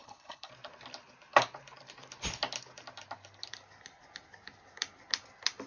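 Irregular light clicks and taps of small steel ball bearings, nylon dowels and a flat screwdriver being handled and pushed into place, the sharpest click a little under one and a half seconds in.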